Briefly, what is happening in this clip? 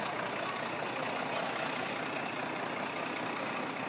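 A steady, even mechanical drone with no distinct events.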